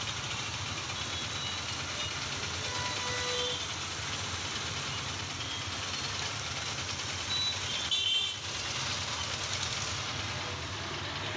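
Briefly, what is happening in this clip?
Steady street traffic on a wet road: a constant low engine rumble and tyre and road noise, with short vehicle-horn toots several times throughout.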